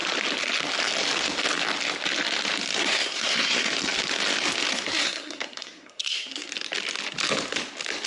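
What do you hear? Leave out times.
Bubble wrap and plastic bags crinkling and rustling as hands dig wrapped parts out of a cardboard box.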